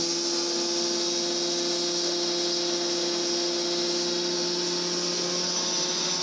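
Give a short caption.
Škoda 15TR trolleybus's electrical equipment humming steadily with a hiss above it while the trolleybus stands still.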